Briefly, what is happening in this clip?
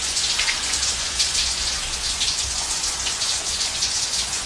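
Running shower water, a steady hiss and patter of spray falling on skin and the floor.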